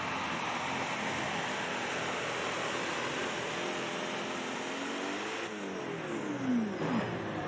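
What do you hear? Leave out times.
Diesel engine of a red International Harvester pulling tractor at full throttle, pulling a sled. It climbs to a steady high-revving run.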